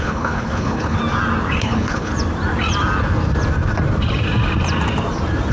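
Waterbirds calling, a mix of calls and short high chirps, with a few sharp clicks about two and four seconds in.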